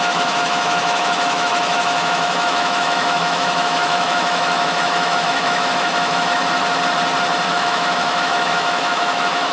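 American Tool Works lathe running at 1,000 RPM while an insert tool faces the end of a 1.5-inch bar: a steady machining hum with one steady whine over it.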